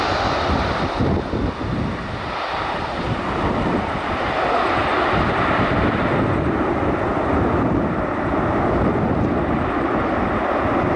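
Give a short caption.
Airbus A320 jet airliner's engines running as the aircraft passes.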